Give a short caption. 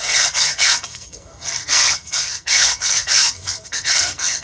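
Hand sanding of a padauk rosette inlaid in a guitar top.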